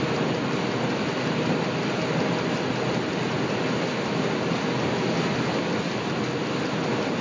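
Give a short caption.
Steady, loud machinery noise from a robotic box-stacking cell and its powered roller conveyor, an even rushing din with a faint hum and a few light clicks.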